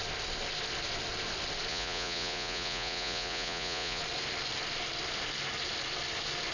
chaudiere-defaut
My water heater is defective and makes noise like hell
machine, boiler, heating, heater